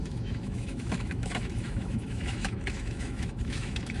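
Steady low rumble of a car idling, heard inside the cabin, with a few faint small clicks and rustles over it.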